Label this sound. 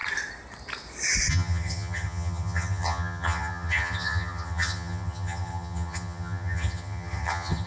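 footsteps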